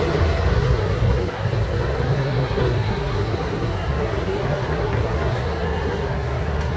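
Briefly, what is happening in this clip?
Steady city-street background noise.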